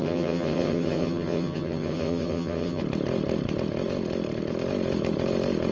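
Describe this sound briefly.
Husqvarna 142 chainsaw's two-stroke engine.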